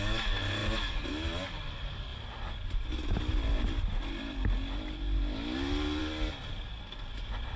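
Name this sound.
dirt bike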